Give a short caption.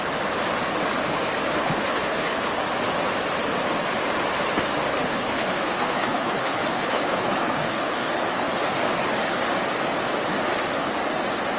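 A swollen, fast-flowing muddy river rushing steadily.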